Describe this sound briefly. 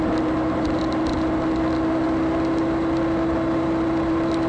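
BMW K1200S inline-four motorcycle engine running at steady cruising revs, its pitch barely changing, over wind and road noise.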